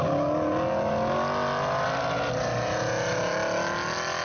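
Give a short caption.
Mercedes C63 AMG Black Series' 6.2-litre V8 with a catless iPE exhaust, accelerating hard and revving across a run of short clips: loud pulls with the pitch climbing and falling through gear changes.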